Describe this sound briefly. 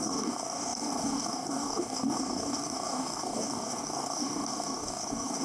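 Underwater ambience picked up by a camera below the surface: a steady crackling and clicking with short bubbly gurgles.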